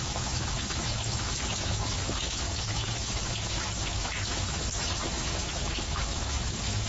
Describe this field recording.
A stream is falling from the mountain ; in the entrance of a underground slate quarry, it makes a sound like a constant rain. It's a sunny weather but it's raining everytime here.